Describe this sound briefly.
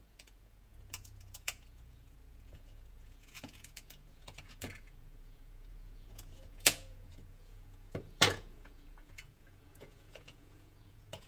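Scattered light clicks and taps of an opened smartphone's parts being handled.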